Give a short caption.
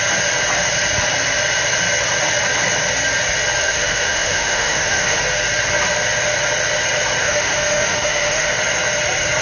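Steady hiss of water running into a large aquarium.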